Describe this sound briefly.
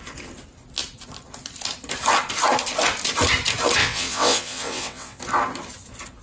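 African grey parrot scratching and digging with its feet and beak through seed and bread on a newspaper-lined cage floor: a rapid scratchy crinkling of paper and rattling of seed.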